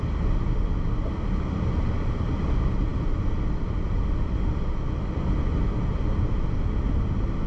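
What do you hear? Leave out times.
Steady road and tyre noise with engine hum inside a moving car's cabin at highway speed.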